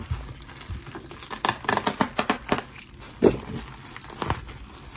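Plastic bubble wrap crinkling and crackling as hands squeeze and unroll a wrapped pouch, in a quick run of sharp crackles.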